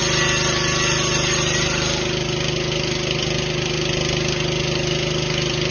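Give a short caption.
Small engine idling steadily, a constant mechanical drone with little change.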